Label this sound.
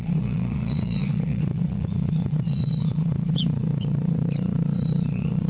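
bird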